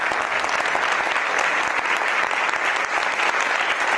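Concert audience applauding steadily in a recital hall, a dense, even clapping that carries on through the whole stretch.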